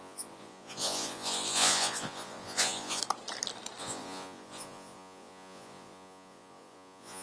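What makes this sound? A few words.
stuffing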